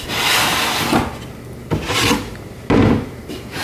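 A hand rubbing and sliding along the wooden slats of a bench top, with several sharp knocks, the loudest about two and a half seconds in.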